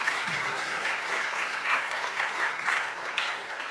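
An audience of about two hundred applauding steadily, a dense round of clapping.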